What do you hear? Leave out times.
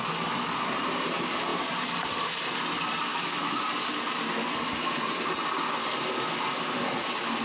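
Battery-powered Distler H0 toy locomotive running on its track: a steady whir of its small electric motor and gearing with a light rattle of wheels on rail.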